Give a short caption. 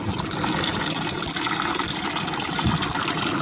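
Hot maple syrup running steadily from the evaporator's draw-off valve into a filter bag and trickling through into a stainless steel pot, with a few light knocks along the way.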